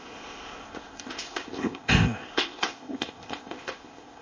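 Hands working the padded liner and cheek pads into a carbon-fibre motorcycle helmet shell: fabric rustling, then a loud short thump about two seconds in, followed by several small plastic clicks and taps.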